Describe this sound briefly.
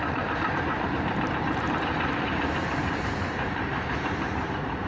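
Caterpillar D5K2 LGP crawler dozer working dirt: its diesel engine running under load with the clatter of its steel tracks.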